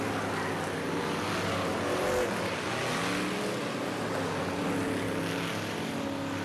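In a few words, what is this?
race car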